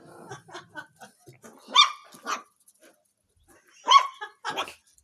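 Puppies yapping as they attack a cat: soft scuffling and low sounds at first, then two short sharp barks about one and a half seconds in and two more about three and a half seconds in.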